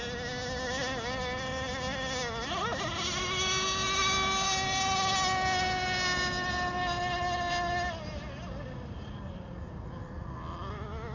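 CMB 91 nitro engine of an RC outrigger racing boat running at speed. Its pitch sweeps up about two and a half seconds in and it is loudest through the middle. About eight seconds in it drops off suddenly in loudness and falls in pitch as the boat moves away.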